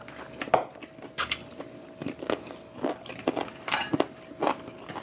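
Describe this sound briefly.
Close-miked eating sounds: chewing and wet mouth smacks, with many short clicks from lips and teeth, over a faint steady hum.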